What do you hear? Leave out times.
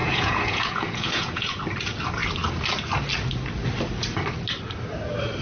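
Crispy fried chicken being chewed and crunched, a run of irregular crunches and clicks.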